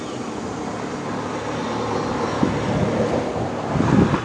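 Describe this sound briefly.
A passing road vehicle.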